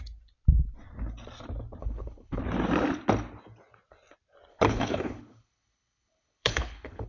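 A run of thunks, knocks and scraping from the geared hub motor of an e-bike as its motor assembly is worked back into the hub shell and its gears are brought into mesh. The loudest thunk comes about half a second in, with more clatter about six and a half seconds in.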